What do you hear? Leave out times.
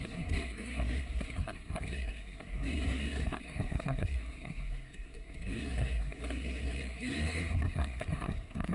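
KTM 300 two-stroke enduro bike engine revving up and down again and again as it is ridden over rough trail, with frequent knocks and clatter from the bike over the ground.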